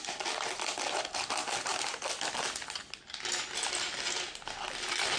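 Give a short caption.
Clear plastic LEGO parts bags crinkling as they are cut open with scissors and handled, with loose plastic bricks clattering as they are emptied onto a wooden table.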